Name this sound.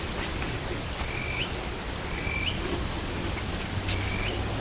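bird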